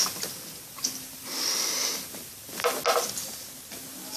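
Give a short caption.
Red-eared and yellow-bellied sliders splashing and paddling at the water surface of an aquarium while competing for food, with scattered light clicks and knocks.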